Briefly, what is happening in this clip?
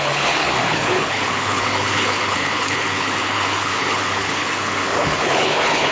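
Vax upright bagless vacuum cleaner running steadily as it is pushed over carpet.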